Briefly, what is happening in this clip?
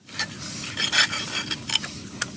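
Heavy cleaver chopping raw chicken on a chopping block: repeated sharp chops at irregular intervals, with rubbing and handling noise between them.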